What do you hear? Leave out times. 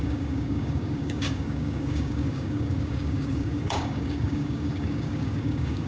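Plov rice being stirred in a large pot.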